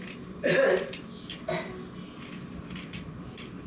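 Small scissors trimming thread on cloth: a scatter of light snips and clicks through the second half. A short vocal sound comes about half a second in.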